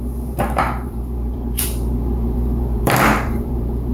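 A few short scrapes and a sharp click, with the loudest scrape about three seconds in, from scratching a lottery scratch-off ticket on a tile surface.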